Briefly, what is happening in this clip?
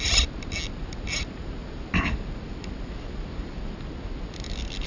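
Fishing reel's click ratchet buzzing in rapid clicks as line runs while a hooked fish is played on a bent fly rod. It comes in short bursts.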